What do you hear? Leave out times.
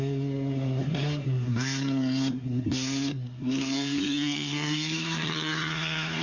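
Opel Corsa rally car's engine approaching at speed on gravel, growing louder.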